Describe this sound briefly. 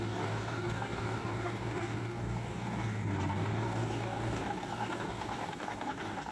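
Small crawler bulldozer's diesel engine running steadily while pushing mud, a continuous low drone with the pitch sagging a little now and then.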